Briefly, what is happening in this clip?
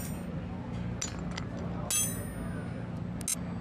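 Sharp metallic clinks and clangs over a low steady hum, about seven in all.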